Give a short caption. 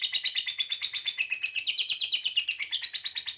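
Lovebird calling.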